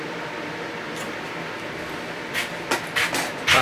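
Steady hum of a workshop air scrubber running, with a few light clicks near the end as the calipers are worked against the table saw's riving knife and blade.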